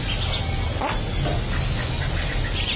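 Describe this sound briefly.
Mallard ducklings peeping, many short high cheeps in quick runs that keep coming, over a steady low hum.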